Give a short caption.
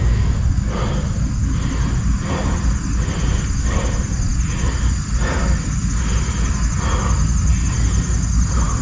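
Steady high-pitched insect chorus over a constant low rumble.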